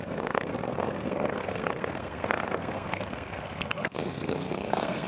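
Motorcycles in a large procession rumbling steadily past, mixed with cars driving by close. A couple of sharp clicks come about three and a half seconds in.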